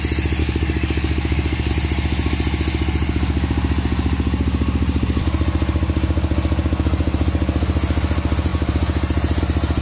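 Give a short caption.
The engine driving a homemade circular sawmill runs steadily throughout.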